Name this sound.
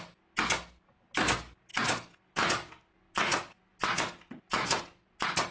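nail gun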